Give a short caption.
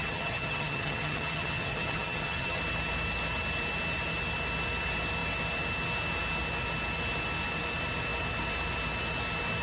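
Steady whirring noise with a constant high whine and a low hum underneath, unchanging throughout.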